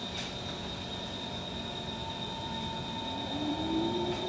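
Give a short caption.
Inside a Kawasaki C151 metro train: a steady electrical hum and high whine from the standing train's onboard equipment, with a couple of soft knocks.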